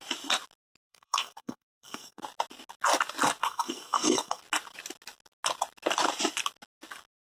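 Close-up chewing of crunchy Estrella Chili BBQ cheese puffs: a few single crunches, then two longer runs of irregular crackly chewing from about three seconds in, with short quiet gaps between.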